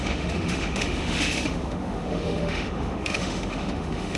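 Steady low rumble inside a parked car's cabin, with a few short rustling and creaking noises from someone moving about and handling things in the seats.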